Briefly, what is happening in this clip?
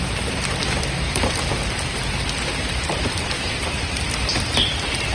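Steady rain falling on forest foliage.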